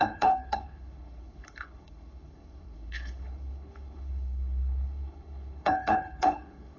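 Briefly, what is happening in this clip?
Eggs being cracked by tapping them against the rim of a glass mixing bowl.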